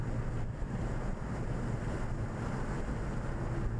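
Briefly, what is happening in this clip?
Inside the cabin of a 2014 Ford Fiesta ST at speed, its turbocharged 1.6-litre four-cylinder engine drones steadily over heavy road and wind noise. The engine note dips and rises a little as the revs change.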